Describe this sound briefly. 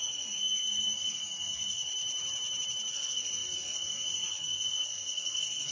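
Fiber laser marking machine working, its scanning head giving a steady high-pitched whine with a fainter overtone above it.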